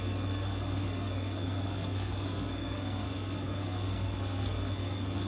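Steady low hum with a faint high-pitched tone running over it, and a few faint brief rustles of satin ribbon being folded and tucked by hand.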